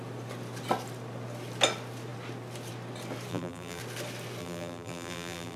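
Silicone spatula knocking against a glass mixing bowl as chopped apples are tossed in sugar and cinnamon: two clear knocks about a second apart, then a few fainter ones, over a steady low hum.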